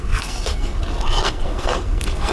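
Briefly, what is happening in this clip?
Frozen matcha milk-powder ice being bitten and chewed close to a clip-on microphone. It makes an unbroken run of sharp crunches and cracks as the ice breaks between the teeth.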